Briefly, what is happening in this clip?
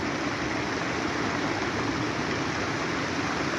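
Floodwater running fast across a flooded street: a steady rush of flowing water.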